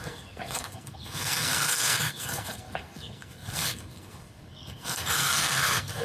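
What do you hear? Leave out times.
Layers of a felled banana trunk's fibrous leaf sheaths being peeled off by hand.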